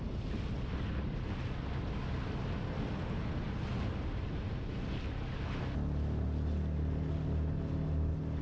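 A motorized kayak under way: wind rushing over the microphone and water splashing along the hull over the motor's steady running. About five and a half seconds in, the wind noise drops and the motor's low, even hum comes through clearly.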